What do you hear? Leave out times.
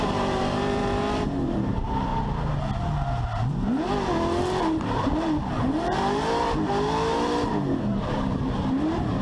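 Drift car's engine heard from inside the cabin, revving up and dropping back again and again as the car slides through corners, with tyres squealing.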